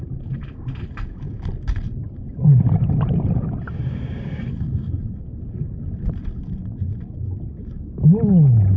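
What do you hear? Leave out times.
Scuba diver breathing through a regulator underwater: a hiss on each inhalation and a bubbling rumble on each exhalation.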